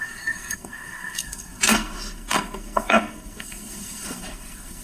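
A cannabis pipe bowl being lit and drawn on, with a faint steady hiss for the first second and a half. Then four sharp clicks and knocks between about two and three seconds in, loudest at about two seconds and just after three, as the pipe and lighter are handled.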